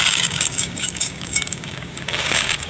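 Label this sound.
snail shells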